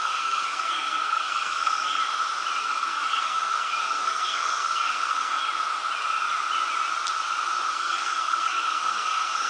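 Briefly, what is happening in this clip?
Outdoor ambience: a steady high-pitched insect drone.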